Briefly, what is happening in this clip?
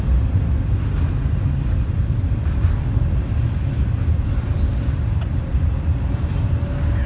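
Norfolk Southern freight train running past, a steady low rumble.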